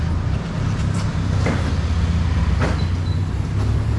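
A parked truck's engine idling with a steady low hum, with a few short knocks as styrofoam fish boxes are handled.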